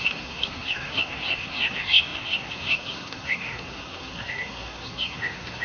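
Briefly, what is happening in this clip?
Small birds chirping.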